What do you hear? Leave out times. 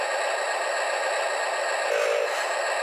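Electric drive motors and gearbox of a Huina RC wheel loader whining in three short bursts as it creeps forward onto a trailer deck, with a couple of brief plastic clatters.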